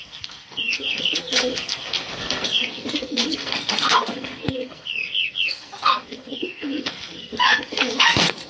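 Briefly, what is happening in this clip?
Domestic pigeons cooing and flapping their wings as they crowd a bowl of grain.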